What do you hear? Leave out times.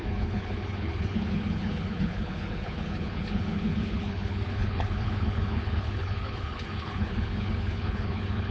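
Engine of a rigid-hulled inflatable boat running steadily at low speed, a constant low hum with no changes in pitch.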